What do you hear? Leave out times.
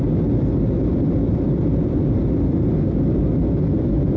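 Steady, low-pitched cabin noise of an Airbus A320neo in flight: engine and airflow noise heard from inside the passenger cabin, unchanging throughout.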